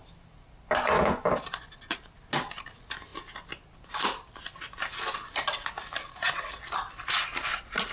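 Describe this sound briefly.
Hands unboxing a small white cardboard box: rustling and scraping of the packaging with many small clicks, and a few sharp knocks.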